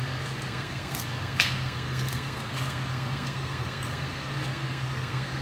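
Steady low hum, like a fan or appliance running, with a single faint click about one and a half seconds in.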